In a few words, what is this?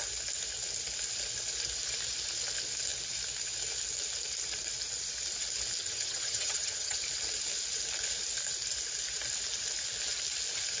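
frying pan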